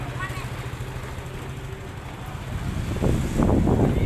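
Motor scooter engine idling close by with a steady low hum, with a few words of talk at the start. About three seconds in, a louder, rough rumble builds up.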